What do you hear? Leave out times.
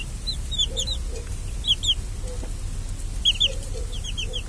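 Chicks peeping in quick runs of short, falling chirps, with a hen giving occasional low clucks.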